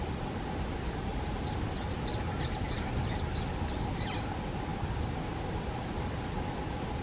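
A bird calling a quick series of short rising-and-falling notes about two seconds in, then an insect's high pulsing at about four pulses a second. Both sit over a steady low rumble.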